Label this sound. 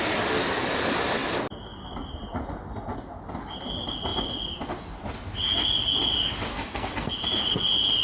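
train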